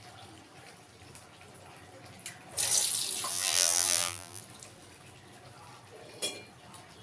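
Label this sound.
water tap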